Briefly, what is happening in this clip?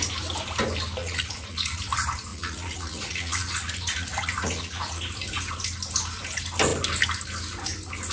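A spatula stirring liquid chocolate agar-agar pudding mix in a large stainless steel pot: irregular sloshing and scraping, over a steady low hum.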